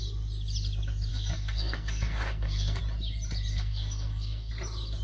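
Small garden birds singing and chirping, many short high calls overlapping, over a low steady rumble.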